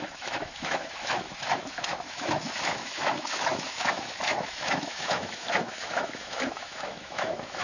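Horse trotting through shallow water, its hooves splashing in a steady rhythm of a few strides each second.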